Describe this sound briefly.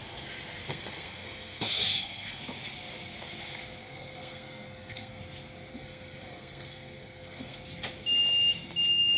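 Inside a Solaris Urbino 18 III articulated city bus on the move.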